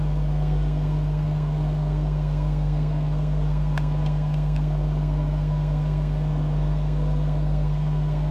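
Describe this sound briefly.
A steady low hum that holds the same pitch and level throughout, with no other sound over it.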